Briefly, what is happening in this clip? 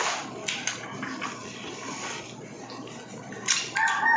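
Close-up mukbang eating sounds: fingers picking at grilled fish, chewing and lip smacking, with scattered clicks and wet mouth noises.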